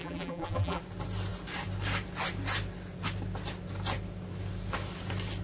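Scraps of old encyclopedia paper being handled by hand: irregular dry rustles and crinkles that stop about five and a half seconds in.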